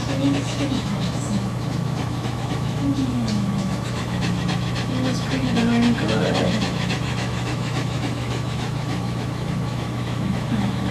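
A greyhound panting quickly and steadily from the effort of swimming during hydrotherapy, over a steady low hum.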